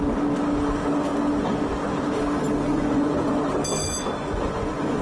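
Volk's Electric Railway electric car running along the track, with a steady hum and wheel-on-rail rumble. A brief high-pitched wheel squeal comes about four seconds in as the car runs towards a curve, and the hum drops out briefly with it.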